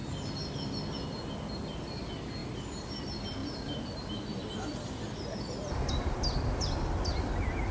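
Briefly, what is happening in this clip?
Outdoor ambience with small birds chirping over a steady hiss.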